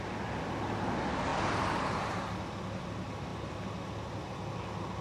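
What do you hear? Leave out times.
Steady low hum of idling emergency vehicles.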